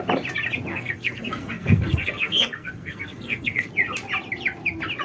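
Young Muscovy-cross ducklings and chickens calling over each other as they feed: many short, high peeps, often falling in pitch, mixed with clucking and a few light clicks.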